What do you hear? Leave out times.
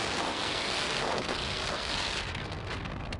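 Strong wind blowing across the microphone: a loud, steady rumble and hiss.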